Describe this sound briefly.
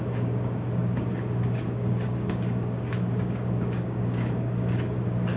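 Metal spatulas tapping, scraping and spreading ice cream across a steel cold plate: a run of irregular clicks and scrapes of blade on metal over a steady low hum.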